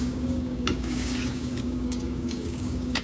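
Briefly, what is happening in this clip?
Restaurant kitchen working noise: a steady droning hum over a low rumble, with scattered knocks and clatters.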